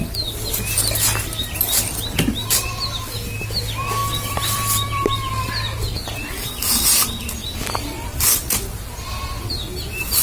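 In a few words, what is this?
knife cutting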